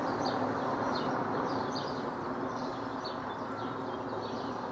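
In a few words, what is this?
bird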